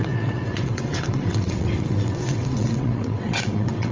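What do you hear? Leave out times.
Close handling sounds of a drink being made in a plastic cup: a pouch drink poured over ice.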